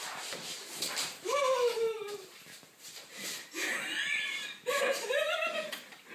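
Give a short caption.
A person's voice making a few high, sliding sounds without clear words, separated by quieter pauses.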